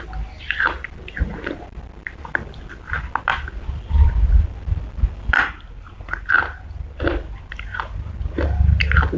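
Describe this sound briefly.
Dry clay pieces being bitten and chewed close to the microphone: crisp crunches scattered between quieter chewing.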